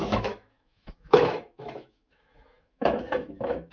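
Kitchenware clattering and knocking as someone rummages in a low kitchen cupboard: a stretch of rustling and clatter, a single sharp knock about a second in, then a quick run of clacks and knocks near the end.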